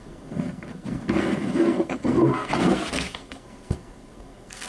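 Lid of a rigid cardboard gift box scraping and rubbing as it is worked off the box, with a single tap about four seconds in. Tissue paper starts crinkling near the end.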